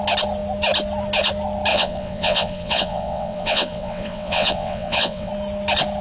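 An animal making short, sharp clicking calls over and over, often in pairs, two or three a second, over a steady electrical hum.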